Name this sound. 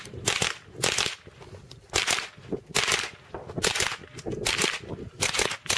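rifle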